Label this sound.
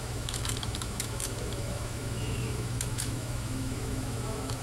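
computer keyboard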